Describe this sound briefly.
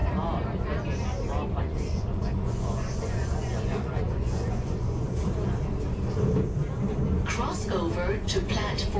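Singapore MRT train running between stations, heard from inside the car: a steady rumble of wheels and running gear on the track. Low passenger voices are mixed in.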